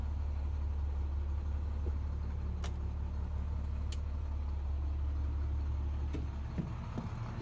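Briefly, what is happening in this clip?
International DT466E diesel in an IC CE school bus running steadily at idle.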